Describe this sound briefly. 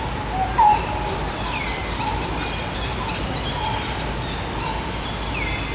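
Outdoor ambience: short chirping calls that fall in pitch come at irregular intervals, a few of them louder, over a steady high-pitched hum.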